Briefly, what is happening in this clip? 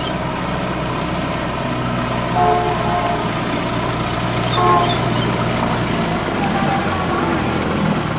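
Crickets chirping in a steady, evenly repeating rhythm over a constant low hum.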